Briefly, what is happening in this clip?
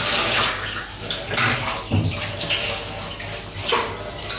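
Egg pitha sizzling as it fries in a pan. A metal spatula scrapes and clicks against the pan, several times, as the pitha is lifted and folded over.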